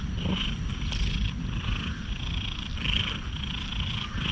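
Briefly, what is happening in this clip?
Tabby cat purring steadily while being stroked, a low continuous rumble.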